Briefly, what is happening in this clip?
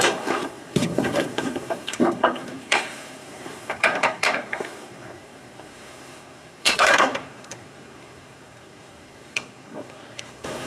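Scattered metallic clicks and knocks on an old tractor as someone climbs on and tries the key after a new ignition solenoid was fitted; the engine does not crank, so the starting circuit is still not working.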